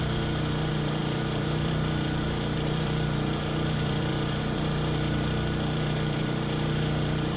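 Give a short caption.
Westinghouse 14,500-watt portable generator running steadily at constant speed, a continuous engine drone with a steady hum.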